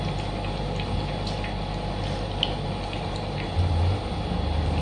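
Low steady kitchen hum with a few faint light clicks of kitchen tongs as meatballs are lifted and set on a plate; a deeper hum comes in about four seconds in.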